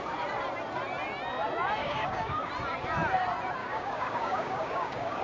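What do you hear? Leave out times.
Crowd of bathers in shallow sea water, many voices chattering and calling out at once, over a steady wash of waves.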